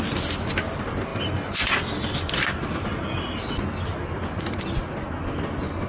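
Fingers and fingernails handling a Samsung Galaxy S22 Ultra, giving a few short sharp taps and clicks on the phone's glass and frame, the loudest about two seconds in, over a steady low hum.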